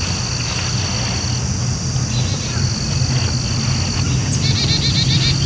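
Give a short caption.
Crickets chirping steadily in a high continuous drone.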